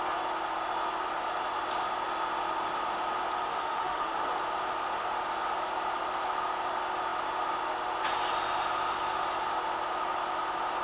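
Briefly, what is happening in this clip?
A London Underground D78 stock train standing at the platform with a steady drone from its equipment.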